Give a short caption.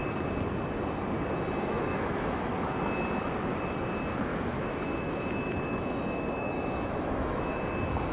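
Airbus A350-900 airliner's Rolls-Royce Trent XWB turbofans arriving on approach.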